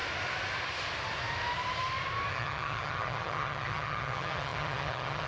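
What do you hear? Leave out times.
Boeing 777-200ER's twin turbofan engines heard at close range, a continuous jet rumble and hiss.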